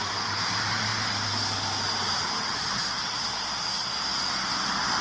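Steady outdoor background noise, with a low hum that stops about halfway through.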